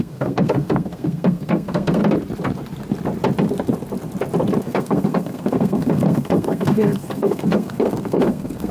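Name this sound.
rain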